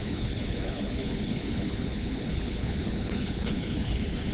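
Jet airliner engines running steadily: a rumble with a high whine above it. Two sharp clicks come about three seconds in.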